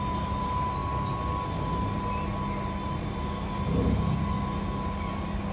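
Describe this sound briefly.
Train passing on the line: a steady low rumble with a constant hum.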